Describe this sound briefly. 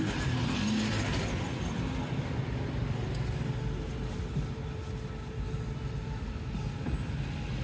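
Steady street traffic: cars and motorbikes running past close by.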